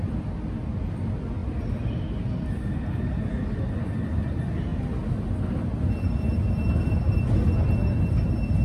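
Low, steady rumble of an underground metro station, growing louder about five and a half seconds in, with a faint high whine over it from around then.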